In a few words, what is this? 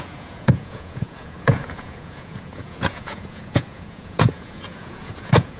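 grub hoe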